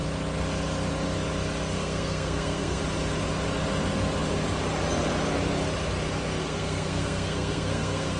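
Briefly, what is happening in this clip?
Steady, unchanging machine hum of a motor or engine running, with no change in pitch.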